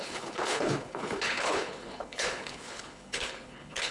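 A desk telephone being handled and dialled: a series of sharp, irregular clicks and knocks from the handset and keys.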